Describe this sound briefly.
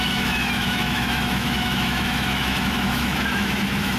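A heavy engine running steadily.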